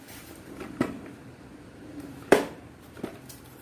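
Cellophane-wrapped cardboard product box being handled and turned over by hand: three knocks, the loudest about two and a half seconds in.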